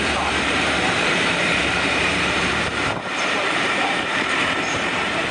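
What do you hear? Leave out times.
Locomotive-hauled passenger coaches running past close by at speed: a steady loud rush of wheels on rail.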